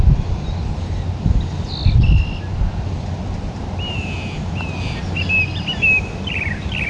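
A small bird chirping outdoors, with scattered calls in the middle and then a quick run of short falling notes near the end, over a low wind rumble on the microphone that is strongest near the start and again about two seconds in.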